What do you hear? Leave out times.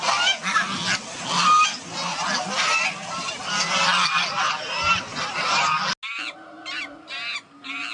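A flock of domestic geese honking over and over above the rush of flowing water.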